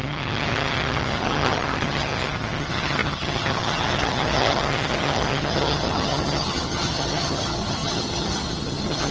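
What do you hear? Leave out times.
Airbus A320-232 airliner with IAE V2500 jet engines on final approach, passing close overhead with gear down.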